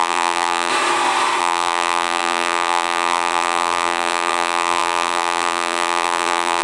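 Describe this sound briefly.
Alligator HD260LR horizontal metal-cutting bandsaw running, its blade cutting through a 203 mm beam with a steady whine of several tones.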